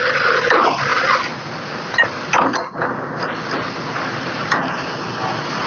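Metal spoons clinking and tapping against a steel frying pan and bowl while besan batter is dropped into oil. There are a few sharp clinks: the loudest about a second in, a pair around two and a half seconds, and a lighter one near the end, over a faint steady hiss.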